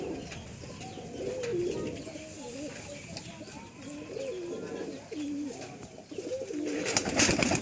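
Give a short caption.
Domestic pigeons cooing over and over, each coo a low call that wavers up and down in pitch.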